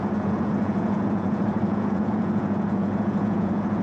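A towing ship's engine running steadily while it tows a wherry alongside: an even, low drone with a constant pitch.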